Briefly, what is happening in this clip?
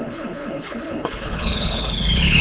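1978 Datsun engine catching after a sharp pop.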